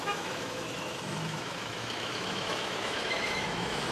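Road traffic: cars and a ute idling, then pulling away across the tracks as the level-crossing boom gates rise and the road reopens.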